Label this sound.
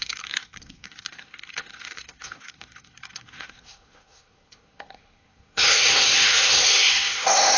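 drill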